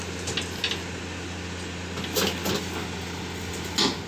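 Komatsu PC210LC hydraulic excavator's diesel engine running steadily as its steel crawler tracks climb onto a lowboy trailer, with scattered clanks and creaks from the tracks and undercarriage. A loud clank comes right at the end as the machine tips over onto the trailer deck.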